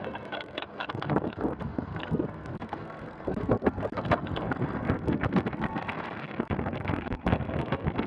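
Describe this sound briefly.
Wind buffeting the microphone and water rushing and splashing along the hull of an A-class catamaran sailing at speed, with many sharp slaps and spray hits.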